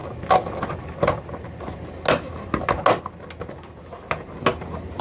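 Hard plastic parts of a Transformers Titans Return Fortress Maximus toy clicking and knocking as a leg guard panel is handled and pressed onto the leg. Scattered small clicks, with two sharper snaps about two and two and a half seconds in.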